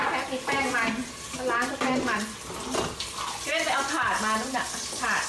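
Hands scrubbing a raw duck with tapioca starch in a metal bowl in a kitchen sink: wet rubbing and splashing, with a few knocks against the bowl.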